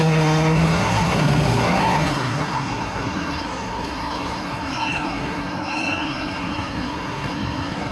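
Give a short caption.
Street traffic.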